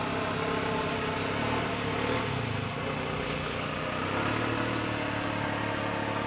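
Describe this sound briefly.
A steady machine-like drone with a faint hum in it, unchanging throughout.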